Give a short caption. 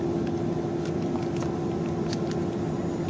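Boeing 737-300 cabin noise from its CFM56-3 jet engines running during taxi.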